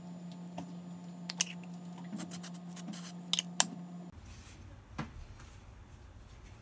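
A few short hisses of an aerosol spray-paint can right at the start, then a low steady hum with a few sharp clicks. About four seconds in, the hum cuts off suddenly and a low rumble takes its place.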